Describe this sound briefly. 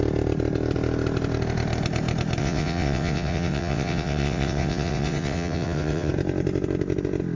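Yamaha BWS 50 cc two-stroke scooter engine starting and running with no exhaust pipe fitted, a loud, steady, raw racket.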